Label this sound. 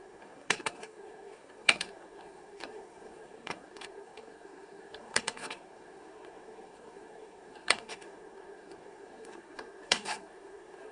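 drag chain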